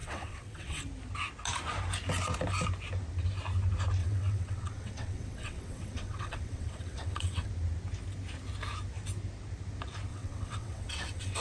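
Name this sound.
plastic packaging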